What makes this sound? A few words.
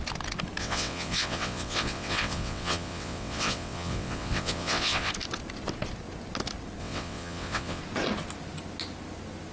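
plastic parts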